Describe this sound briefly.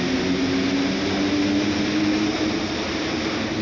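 Paris Métro MP89CC rubber-tyred train pulling away from the platform.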